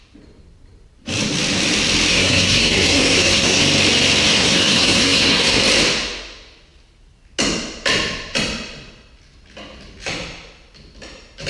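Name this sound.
power tool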